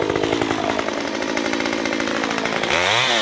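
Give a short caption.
Stihl MS 194T top-handle chainsaw, a small two-stroke, cutting tree limbs.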